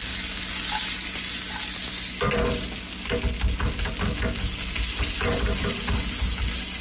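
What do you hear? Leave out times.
Onion and garlic frying in butter in a nonstick pan over a gas flame, with a steady sizzle. Every so often the pan knocks and scrapes as it is shaken and stirred.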